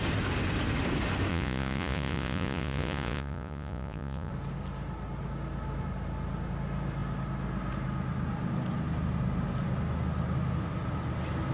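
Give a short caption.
A double-stack container train rolls past with steady wheel-on-rail noise.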